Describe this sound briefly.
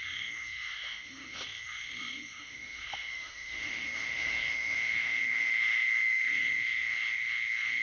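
A frog chorus with narrow-mouthed frogs among the callers.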